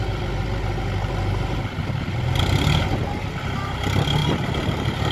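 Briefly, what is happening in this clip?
Diesel engines of a John Deere 5042D tractor and a JCB 3DX backhoe loader running under load as the loader pushes the stalled, soil-laden tractor-trolley up a slope.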